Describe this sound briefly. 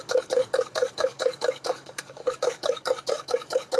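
Eggs being beaten by hand with a thin utensil in a plastic jug.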